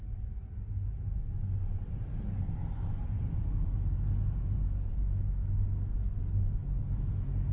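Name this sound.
car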